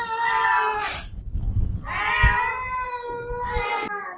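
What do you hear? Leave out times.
Angry cat yowling: a string of about seven long, drawn-out yowls with short gaps between them.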